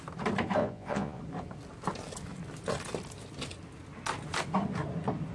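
Car door trim panel being handled and pressed into place against the door: a string of irregular light knocks, taps and scrapes as its top edge is lined up with the window channel, the sharpest knock just under half a second in.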